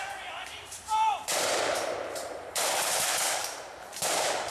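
Blank-firing guns in a reenacted Vietnam War firefight. There are several sharp reports, and two sustained bursts of automatic fire of about a second each, around one and a half and two and a half seconds in.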